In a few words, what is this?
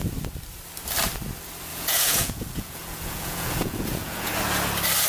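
shovel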